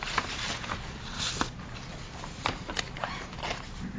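Paper rustling and handling close to a microphone: scattered light clicks and taps, with one longer, louder rustle about one and a half seconds in.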